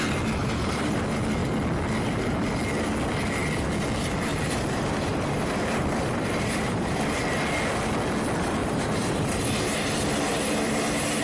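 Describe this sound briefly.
The four Rolls-Royce AE 2100 turboprops of a C-130J Super Hercules running as it taxis: a loud, steady propeller drone with a high whine held over it.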